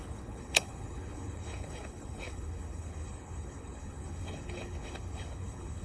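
Steady high-pitched buzz of insects in the summer woods, with a single sharp click just under a second in.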